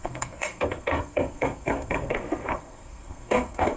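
Light plastic taps and clicks of a small Littlest Pet Shop toy figure being tapped along a toy dollhouse and shelf by hand, about four or five a second, with a short pause about three seconds in before a few louder taps.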